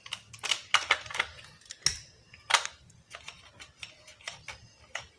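Irregular light clicks and taps of a TV's sheet-metal stand bracket and back chassis being handled and worked loose by hand. Two sharper knocks come about one and a half and two and a half seconds in.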